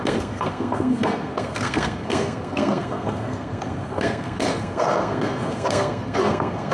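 Plastic chess pieces set down hard on a vinyl board over a wooden table, with the chess clock tapped after each move in fast blitz play: a quick, uneven run of sharp clicks and knocks, about two or three a second, with a brief pause near the middle.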